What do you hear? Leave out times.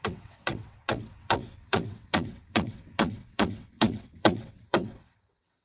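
Claw hammer driving nails into a timber stud wall frame.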